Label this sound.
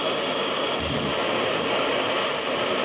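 gas torch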